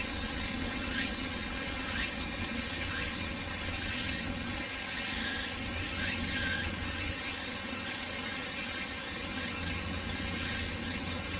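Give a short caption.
Cicadas shrilling in chorus.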